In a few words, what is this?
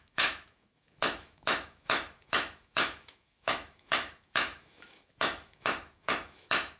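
hammer on anvil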